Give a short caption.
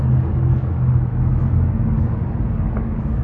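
Low, steady engine rumble of a nearby motor vehicle, its pitch drifting slightly.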